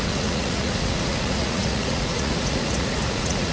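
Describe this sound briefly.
1999 Dodge Ram 1500's engine idling steadily with the hood open, heard close to its air intake.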